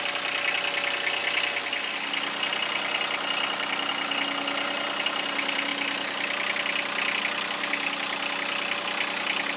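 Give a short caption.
John Deere compact tractor engine running steadily at idle.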